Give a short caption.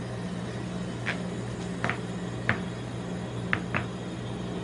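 Steady hum of the rolled ice cream machine's cold plate, with a few light clicks of metal spatulas and tongs against the plate and paper cup.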